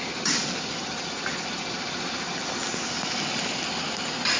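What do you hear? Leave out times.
Steady faint hiss of outdoor background noise.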